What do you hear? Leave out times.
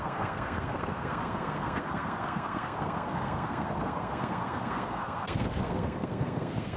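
Wind buffeting the microphone on a motor boat under way at sea, over a steady rush of water and boat noise.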